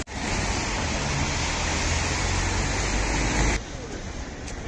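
Steady rushing noise with a deep rumble, wind and rain buffeting a phone's microphone outdoors. About four seconds in it cuts off sharply to a quieter hiss of wet street traffic.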